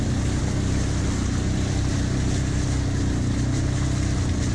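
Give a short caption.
Kawasaki KVF 750 Brute Force ATV's V-twin engine running at low speed, close to the microphone.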